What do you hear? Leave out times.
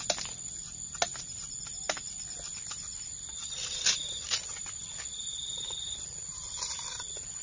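Steady high-pitched drone of insects, with a few sharp cracks.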